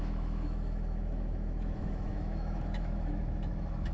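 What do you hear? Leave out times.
A heavy vehicle engine idling steadily with a deep, even hum.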